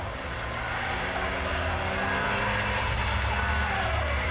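Race car engines running at a distance, revving as the cars move around the dirt track. Their pitch climbs over the first few seconds and drops near the end, over a steady low rumble.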